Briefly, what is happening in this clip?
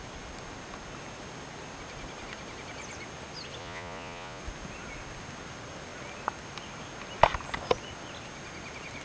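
Outdoor ambience.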